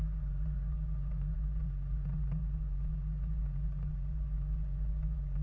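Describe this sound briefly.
Military vehicle's engine idling: a steady low drone, with a few faint clicks over it.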